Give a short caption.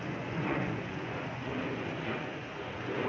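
Jet airliner passing overhead.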